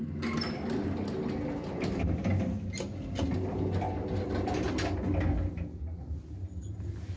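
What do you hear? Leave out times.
Old KMZ passenger lift machinery.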